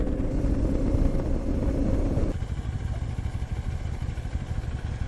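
Moto Morini X-Cape 650 parallel-twin motorcycle engine running at a steady cruising speed, with heavy wind rumble on the microphone. About two seconds in, the sound cuts abruptly to the bike idling at a standstill on a gravel track, under a quieter low rumble.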